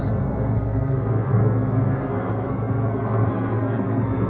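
Engines of a formation of aircraft flying overhead, heard as a steady low drone.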